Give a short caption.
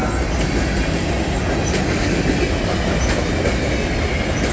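A freight train passing close by. Its locomotive horn sounds a long blast of several notes at once.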